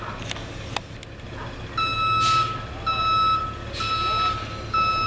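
Tow truck's reversing alarm beeping about once a second, starting about one and a half seconds in, over the low, steady rumble of the truck's engine.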